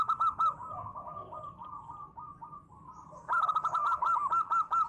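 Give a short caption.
Several zebra doves (perkutut) cooing over one another.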